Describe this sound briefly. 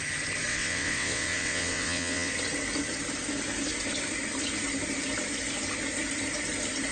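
Kitchen tap running, its stream falling onto plums in a metal colander in a stainless steel sink.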